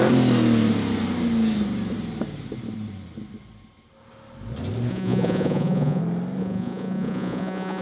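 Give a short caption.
Chevrolet C10's LS V8 running through Flowmaster Flow FX straight-through mufflers.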